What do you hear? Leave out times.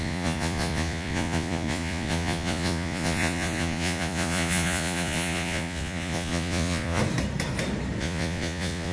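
Freight train passing at speed. The locomotive horn sounds steadily and grows louder as it approaches.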